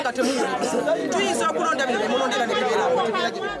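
Several people talking at once, their voices overlapping, a woman's voice among them.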